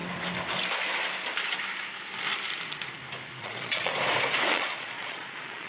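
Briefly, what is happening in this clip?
Excavator tearing down a building: crunching and cracking of breaking debris over the machine's steady engine hum.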